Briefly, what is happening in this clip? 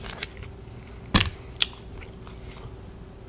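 Close-miked chewing and biting of KFC Extra Crispy fried chicken, with scattered crisp crunches.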